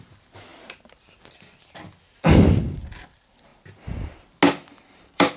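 Knocks from a screwdriver being worked against a paper shredder: one heavy thunk about two seconds in, then three short, sharp clicks.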